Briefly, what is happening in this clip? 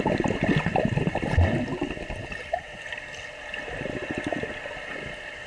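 Pool water heard from below the surface: churning and gurgling of a child swimming, over a steady high hum.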